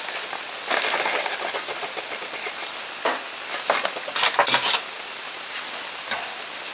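Fingers handling a small homemade electric motor's magnets, spoke axle and wire: light rustling about a second in, then a few small clicks and taps, the loudest just under five seconds in.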